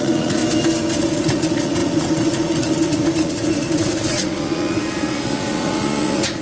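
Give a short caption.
Electric juicer motor running steadily while produce is ground, with bursts of crunching clicks.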